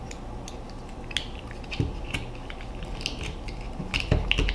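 Light clicks and taps from handling a Ruger 10/22's polymer trigger group and its small metal parts: a few scattered clicks, then a quicker run of louder clicks near the end.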